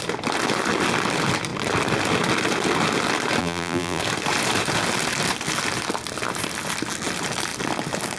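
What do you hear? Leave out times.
Plastic and cellophane candy bags full of foil-wrapped chocolate eggs crinkling as hands handle them and work at a twist tie.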